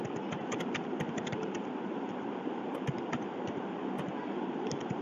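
Computer keyboard typing: irregular, light key clicks over a steady background hiss.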